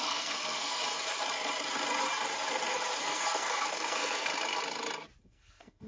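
Wood lathe turning a partly rotten wood blank, a hand-held gouge cutting into the spinning wood with a steady scraping hiss as shavings come off. The cutting cuts off suddenly about five seconds in.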